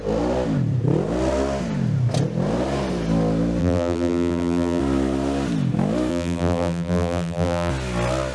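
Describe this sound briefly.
Polaris RZR XP900 side-by-side's twin-cylinder engine revving up and down in repeated bursts as it is driven hard over rough ground.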